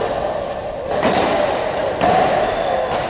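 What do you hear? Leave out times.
Badminton rackets striking a shuttlecock during a rally.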